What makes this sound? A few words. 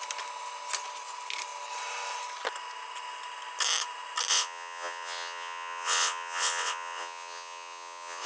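welder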